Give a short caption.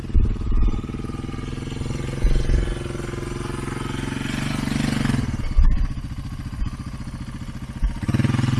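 ATV engine running at low speed as it tows a homemade box blade over hard-packed dirt, swelling and fading as the machine circles, with a few short knocks.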